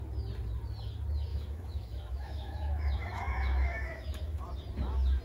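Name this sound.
chicken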